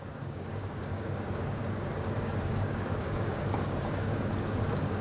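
Thick curry gravy cooking in a kadhai on the stove: a steady low hiss with a few faint scattered pops.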